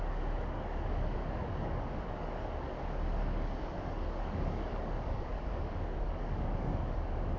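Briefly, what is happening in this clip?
Gondola cabin running along its haul cable, a steady hum and rumble heard from inside the cabin.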